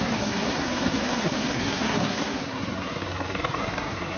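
Helicopter in flight: steady rotor and turbine noise. About two and a half seconds in, the hiss thins and a low hum comes forward.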